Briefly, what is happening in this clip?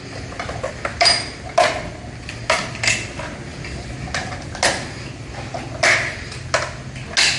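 Line-array loudspeaker cabinets with metal side frames knocking and clanking as they are handled and shifted.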